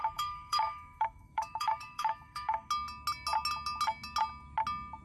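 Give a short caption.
Bells hung on grazing water buffalo clanking irregularly, in bursts of many bright, ringing metallic strikes with short pauses between.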